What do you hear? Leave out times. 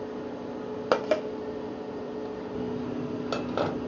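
Stainless-steel ladle clinking against a steel idli mould plate while idli batter is poured.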